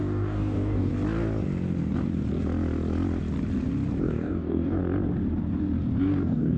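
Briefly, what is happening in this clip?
Kayo dirt bike's engine running while riding on a rough dirt trail, heard up close from the handlebars, its revs rising and falling again and again.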